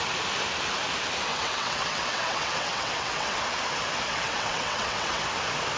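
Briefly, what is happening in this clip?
Turbofan engines of a Boeing C-17 Globemaster III running as it taxis past at close range: a loud, steady rushing jet noise with a faint high whine.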